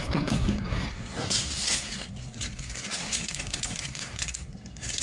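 Tent being pitched: nylon tent fabric crinkling and rustling as it is handled, with scattered light clicks from the tent poles.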